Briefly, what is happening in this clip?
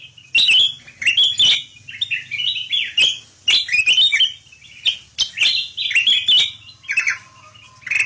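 Ruby-throated bulbuls (kutilang emas), several at once, calling noisily: dense, overlapping short chirping calls in quick succession, with a few brief pauses.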